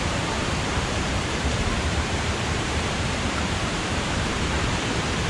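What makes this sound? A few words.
waterfall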